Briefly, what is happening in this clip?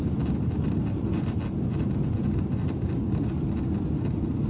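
Steady low rumble inside a Boeing 777 cabin as the airliner taxis: engines at low thrust and the wheels rolling over the taxiway, with faint knocks from the joints in the pavement. It keeps an even level with no spool-up.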